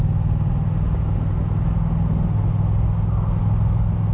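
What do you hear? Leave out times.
Triumph motorcycle engine running steadily at road speed, heard from the rider's chest-mounted camera with wind noise over the microphone.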